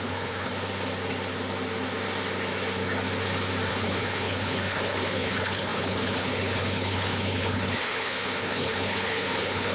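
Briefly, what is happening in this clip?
Loram shoulder ballast cleaner at work: its engines running and its digging wheels churning through the shoulder ballast stone, a loud, steady mechanical din with a steady low hum.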